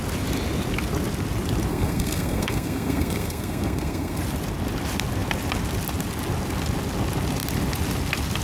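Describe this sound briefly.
Cardboard boxes burning in a metal burn bin, the fire crackling with sharp snaps over a steady low rush.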